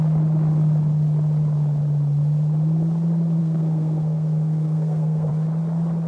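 Jet ski engine running at a steady pitch, holding one low, even hum.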